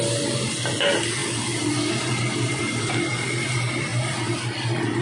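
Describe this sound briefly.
Scallops and snow peas stir-frying in a wok: a steady sizzling hiss.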